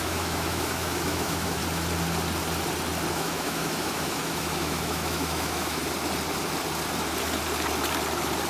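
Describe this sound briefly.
Shallow rocky stream rushing and trickling steadily over stones.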